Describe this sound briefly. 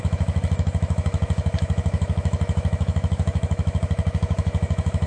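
An engine idling steadily.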